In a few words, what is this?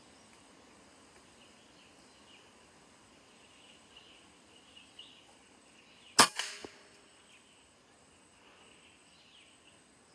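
air rifle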